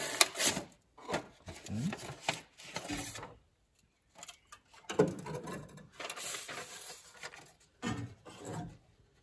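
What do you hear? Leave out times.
Stiff paper template being pressed, rubbed and creased by hand against a rusted steel floor pan: irregular rustles and taps with short pauses.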